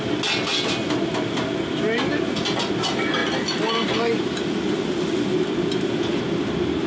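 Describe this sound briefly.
Steady rush of a commercial kitchen's gas burners and exhaust hood, with metal clinks from a wire spider strainer and utensils against the pot and plate.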